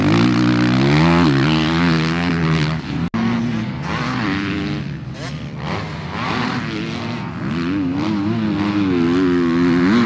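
Motocross dirt bike engines riding the track, the engine note rising and falling with the throttle. About a third of the way in the sound cuts off abruptly for an instant, then bikes are heard farther off, and the engine note grows stronger again near the end.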